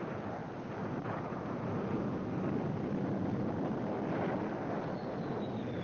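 Jet aircraft noise on an aircraft carrier's flight deck: a steady rush of engine noise mixed with wind, with a faint whistle falling in pitch about four and a half seconds in.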